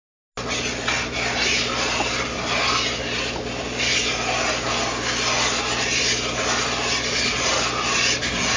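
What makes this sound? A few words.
spoon stirring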